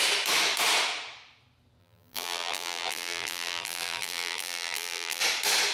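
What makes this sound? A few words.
hammer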